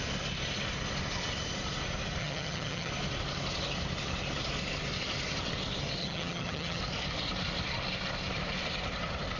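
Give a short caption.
Class 52 'Western' diesel-hydraulic locomotive D1062 Western Courier.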